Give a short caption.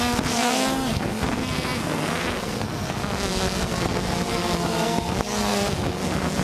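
DJI Phantom quadcopter's motors and propellers buzzing in flight, heard from its onboard camera: a steady low hum with higher tones that keep wavering up and down as the motors adjust speed.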